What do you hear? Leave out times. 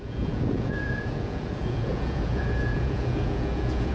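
Steady low rumble of ship engines.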